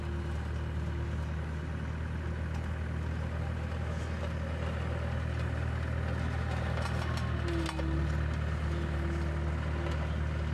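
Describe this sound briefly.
Double-drum road roller's diesel engine running steadily, with a constant low hum and an even whine, growing slowly louder as the roller comes closer.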